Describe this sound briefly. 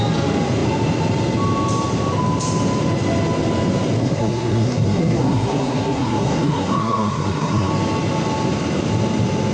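Gajayana express train passing close at speed.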